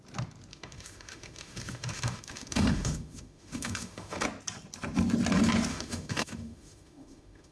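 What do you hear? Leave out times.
Gloved hands working inside an old mini CRT television's chassis: irregular rustling, clicks and knocks of wires, plastic and metal parts being pulled and handled.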